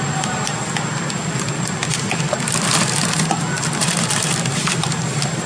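Irregular crackles and rustles of a black plastic rubbish bag being pulled and poked by a young macaque, busiest about halfway through, over a steady low background hum.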